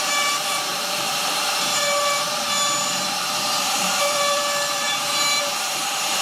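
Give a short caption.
CNC router spindle with a carving bit cutting a relief into a wooden board: a steady machine whine made of several high tones that swell and fade as the bit works, over the hiss of wood being cut.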